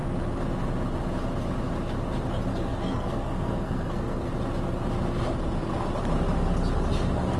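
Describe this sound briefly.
Iveco Urbanway 18 articulated city bus idling at a stop, its engine running steadily.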